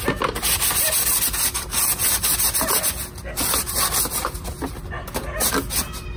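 Bamboo slats being hand-sanded with a sandpaper pad, in repeated rasping strokes. There is a short pause about three seconds in.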